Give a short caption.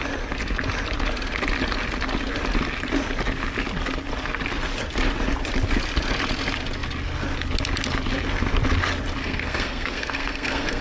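Mountain bike riding over a rocky dirt trail: a steady rush of tyre noise and wind with a low rumble that comes and goes, and a few brief runs of rapid clicking.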